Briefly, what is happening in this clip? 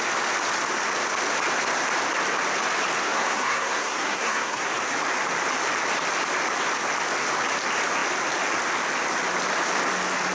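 A congregation applauding, a long, steady round of applause from the whole hall.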